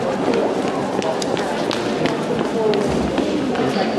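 Steady background chatter of many voices in a large hall, with irregular sharp taps and the footfalls of handlers running Afghan hounds around the ring.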